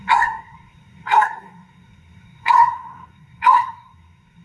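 West Highland white terrier barking: four short barks about a second apart, each dropping in pitch at the end. They are excited barks as the dog waits for its owner to come home.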